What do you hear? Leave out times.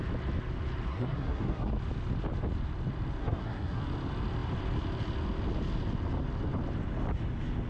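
Honda Super Cub C125's single-cylinder four-stroke engine and exhaust running while riding, its note shifting in pitch now and then with the throttle, with wind rushing over the microphone.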